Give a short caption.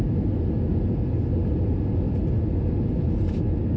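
Airbus A321-211 in cruise, heard from inside the cabin: a steady low rumble of engine and airflow noise, with a few faint clicks.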